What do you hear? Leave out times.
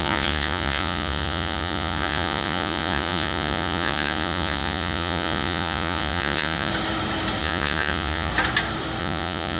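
JCB backhoe loader's diesel engine running steadily as the machine digs, with occasional sharp knocks from the digging arm and bucket.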